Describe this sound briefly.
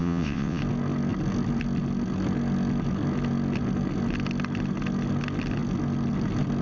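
Small single-cylinder LONCIN gasoline engine driving a racing outrigger boat, running steadily at a constant pitch.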